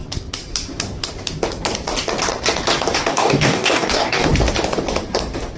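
Small audience clapping, a few sharp claps close by among the rest. The clapping builds about one and a half seconds in and thins out near the end.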